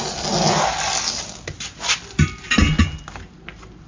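Semi truck tire being handled just after coming off its steel rim: a rubbing, scraping noise for about two seconds, then a few heavy thuds about two and a half seconds in as it is set down flat on concrete.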